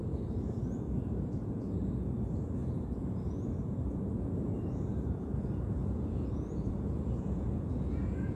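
Steady low outdoor background rumble, with faint high chirps repeating about once a second.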